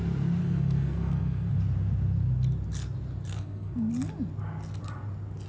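A person chewing and biting into crisp food, raw vegetables and papaya salad eaten by hand, with several sharp crunches in the second half. A low steady hum runs under the first half.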